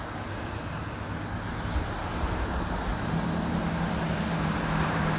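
Road traffic noise with a steady low rumble, and a vehicle engine hum coming in about halfway through and holding for a few seconds.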